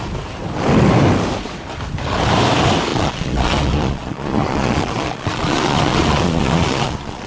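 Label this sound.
snowboard on snow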